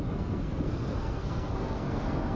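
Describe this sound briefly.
Wind buffeting the microphone over waves washing and splashing against the granite rocks of a jetty, a steady rush of noise.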